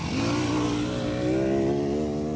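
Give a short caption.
Dirt bike engines running on a dirt trail, with one bike accelerating.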